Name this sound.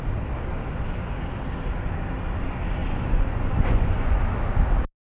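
truck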